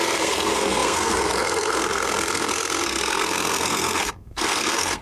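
Oscillating multi-tool buzzing as its blade plunge-cuts a hole through a thin wooden box panel. The cut stops briefly about four seconds in, runs again for about half a second, then stops near the end.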